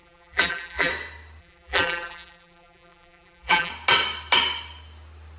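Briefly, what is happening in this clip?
Hammer blows on a Kia Sportage rear brake rotor to shock it loose from the hub. About nine sharp metallic strikes come at uneven spacing, several in quick pairs, and each rings briefly.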